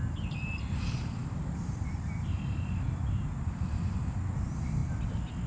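Outdoor ambience dominated by a steady, uneven low rumble, with faint birds chirping briefly a few times.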